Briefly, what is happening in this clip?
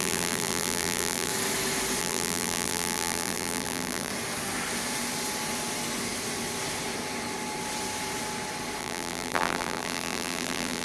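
SL 30 CNC lathe running with its spindle turning a part under a coolant spray: a steady machine whir with a hum and coolant hiss.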